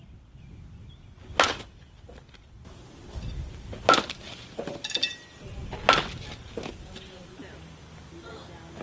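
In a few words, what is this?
softball bat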